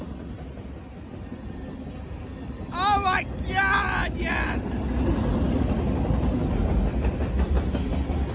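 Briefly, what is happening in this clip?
Freight cars of a passing train, tank cars, covered hoppers and autoracks, rolling by at close range.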